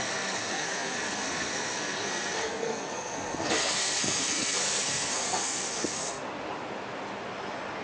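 Compressed air hissing on a subway train, one hiss of about three seconds and then, after a short pause, a louder one of about two and a half seconds that fades away.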